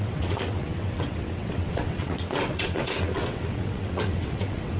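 Plastic lipstick and lip gloss tubes clicking and knocking as they are handled and set down one after another, the busiest run of knocks between about two and three and a half seconds in, over a low steady hum.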